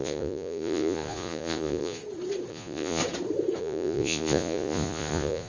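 Several domestic pigeons cooing at once, a continuous overlapping warble, with a few short sharp clicks scattered through it.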